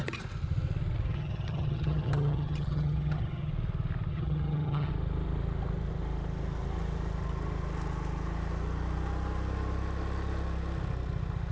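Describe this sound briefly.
A vehicle engine running steadily, heard on the move, with most of the sound in a low rumble.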